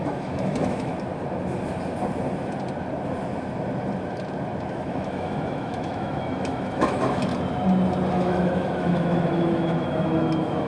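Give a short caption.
Barcelona Metro line 10 train running along the track with a steady rumble.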